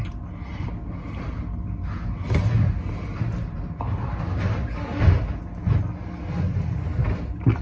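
A man quietly sipping soda from a glass, with a few soft sounds from handling the glass and swallowing.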